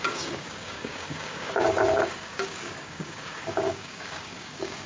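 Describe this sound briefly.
A wooden spatula tossing and stirring noodles with vegetables in a large metal pot over a steady frying sizzle.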